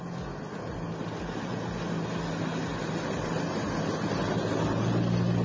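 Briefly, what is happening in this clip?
Double-cab pickup truck fording a shallow rocky river: its engine running and water splashing around the wheels over the rush of the river.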